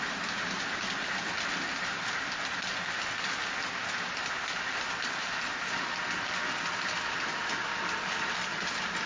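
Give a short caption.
HO-scale model freight cars rolling along the track.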